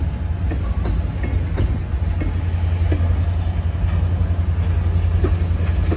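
Freight cars of a long manifest train rolling past: a steady low rumble of steel wheels on the rails, with many short scattered clicks.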